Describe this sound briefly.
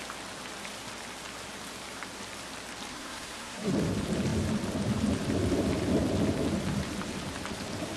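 Steady rain.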